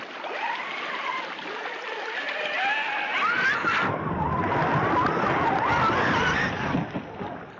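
Radio-controlled scale crawler truck's electric motor and drivetrain whining, the pitch wavering up and down with the throttle, over splashing as its tyres churn through the creek. It gets louder and fuller from about three and a half seconds in, then drops back near the end.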